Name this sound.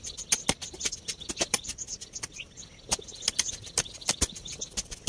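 bird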